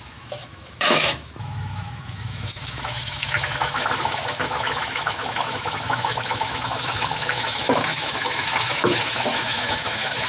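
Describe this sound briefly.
Puris deep-frying in hot oil in a deep pan.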